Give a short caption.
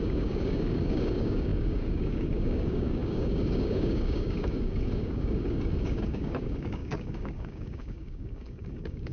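Wind buffeting the helmet camera's microphone as a Giant Trance mountain bike rolls fast down a dirt and gravel trail, with tyre rumble and scattered clicks and knocks from stones and the bike.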